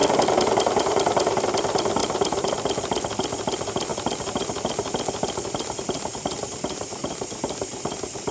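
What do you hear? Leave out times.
Live-steam model of a DB class 01 steam locomotive running under steam, wheels spinning: rapid steam exhaust beats and hiss over a clatter of the running gear.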